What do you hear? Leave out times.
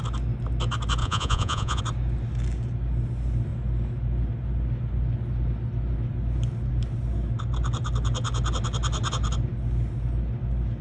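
Scratch-off lottery ticket being scraped with a small round scratcher.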